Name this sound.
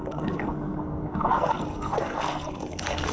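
water splashing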